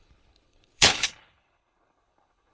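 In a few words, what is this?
shotgun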